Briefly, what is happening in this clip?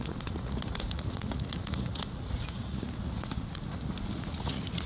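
Open wood campfire crackling, with frequent sharp irregular pops over a steady low rumble.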